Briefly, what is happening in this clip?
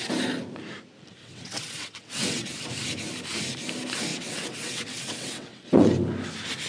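Burgundy Scotch-Brite pad rubbed by hand back and forth along the bare wood of a Telecaster neck: a steady scrubbing hiss with a few brief pauses and sharp restarts. It is de-whiskering the wood, knocking down the fibers raised by wetting to leave it smooth.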